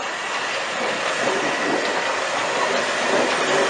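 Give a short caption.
Steady hiss of steam and rail running noise from a Welsh Highland Railway NGG16 Garratt steam locomotive, No. 143, growing gradually louder as it comes close alongside.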